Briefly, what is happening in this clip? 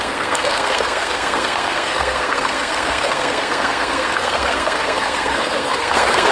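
Steady rushing of a stream, with two abrupt edit cuts.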